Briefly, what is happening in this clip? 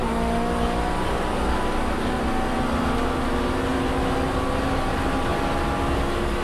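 Honda Civic Si's 2.0-litre K20 four-cylinder heard from inside the cabin, pulling hard at high revs on a straight.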